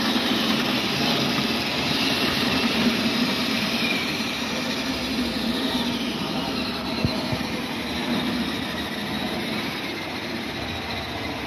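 HO scale model passenger train running on the layout: a steady whir from the locomotive's motor and the wheels rolling over the track, with one sharp click about six and a half seconds in.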